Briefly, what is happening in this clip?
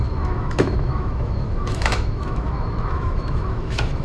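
A small retail package being handled and opened by hand: a handful of separate sharp clicks and snaps.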